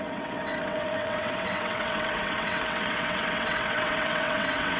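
Vintage film-projector countdown effect: a steady whirring clatter of rapid clicks with a faint constant hum, and a short high beep about once a second marking each number of the countdown.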